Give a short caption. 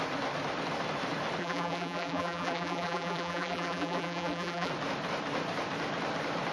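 Automatic wire nail making machine running at speed: a steady, rapid mechanical clatter from its striking dies.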